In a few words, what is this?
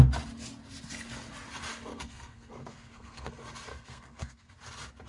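rubbing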